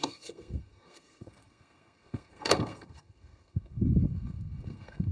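Wooden shed window shutter being pushed shut against its bent metal latch: small clicks and knocks, a sharp wooden knock about two and a half seconds in, then a low rumbling scrape for about a second.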